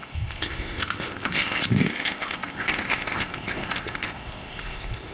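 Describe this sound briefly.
A dull knock on the kayak.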